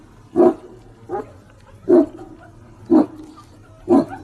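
Large dog barking, single deep barks at a steady pace of about one a second, five in all, the second one softer than the rest.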